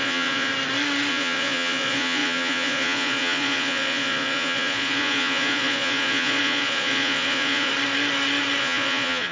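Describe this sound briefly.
Electric countertop blender running steadily, blending a banana and powdered-milk shake, its motor holding one steady pitch.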